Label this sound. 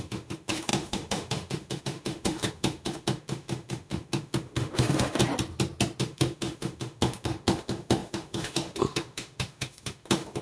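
clicking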